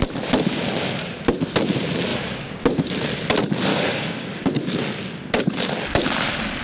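Rifle fire from several shooters: single shots at an uneven pace, roughly one or two a second, each sharp crack followed by a trailing echo.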